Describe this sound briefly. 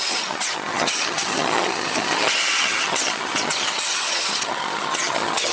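Automatic shrink-wrapping and carton packaging machinery for welding-wire spools running: a steady hissing machine noise with irregular clanks and knocks.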